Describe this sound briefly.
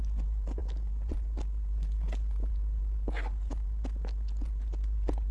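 Eating a soft cream cake with a spoon: scattered wet mouth clicks, chewing and spoon scrapes, over a constant low hum.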